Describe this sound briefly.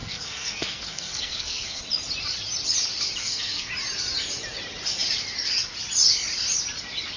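A chorus of small birds chirping and calling without a break, many short high chirps and quick sweeping notes overlapping. A low rumble comes and goes underneath.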